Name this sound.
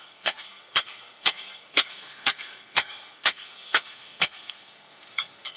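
stake hammering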